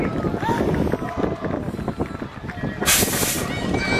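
BMX starting gate dropping about three seconds in, with a short burst of hissing air from its pneumatic release, over the chatter and calls of a crowd at the start.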